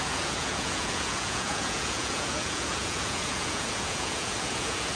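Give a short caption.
Steady rushing noise of falling water from a waterfall, even and unbroken.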